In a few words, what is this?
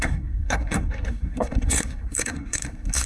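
ratchet wrench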